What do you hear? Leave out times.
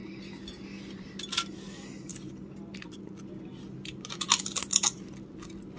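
Close-up chewing and crunching of baked potato chips: irregular crisp crunches.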